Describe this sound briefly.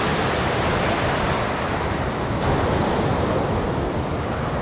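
Waterfall pouring into a pool: a steady rush of falling water.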